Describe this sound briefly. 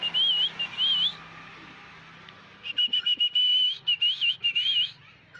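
Helmeted guinea fowl calling in two bouts of rapid, high-pitched, wavy notes.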